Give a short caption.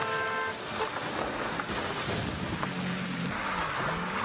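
Ferrari Enzo's V12 engine driving past fast on a wet, muddy track over a steady rushing noise.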